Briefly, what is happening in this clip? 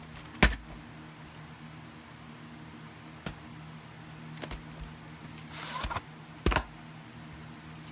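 Plastic VHS clamshell case and cassette being handled: scattered clicks and knocks.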